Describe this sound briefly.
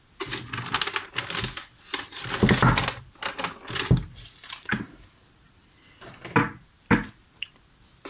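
Paper rustling and crinkling in irregular bursts, with a few louder knocks.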